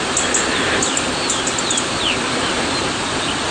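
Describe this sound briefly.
Outdoor ambience of small birds chirping and whistling over a steady hiss.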